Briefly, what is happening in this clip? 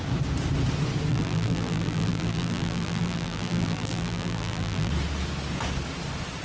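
Steady rain falling during a thunderstorm.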